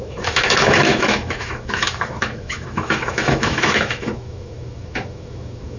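A black peel-off blackhead mask being pulled off the cheek right beside the microphone. It makes a quick run of sticky crackling and tearing for about four seconds, then one more crackle about five seconds in.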